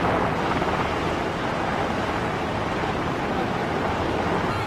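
Steady rushing of wind and sea with wind buffeting the microphone, even and unbroken with no distinct mechanical tone.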